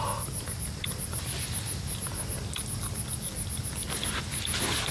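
Crickets chirping faintly in a rapid, even pulse, with two faint clicks of handling.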